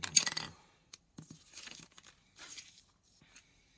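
A sheet of paper rustling as it is slid across and laid flat on a desk: one loud crisp rustle in the first second, then a click and a few softer rustles as it is settled.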